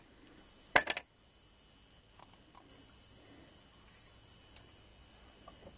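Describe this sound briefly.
Handling noise from a small motor armature and its paper slot insulators: scattered light clicks and clinks.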